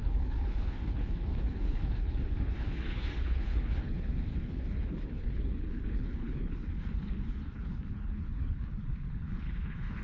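Car driving on a road: steady low rumble of road and wind noise, with a short swell of hiss about three seconds in and a longer, stronger one near the end.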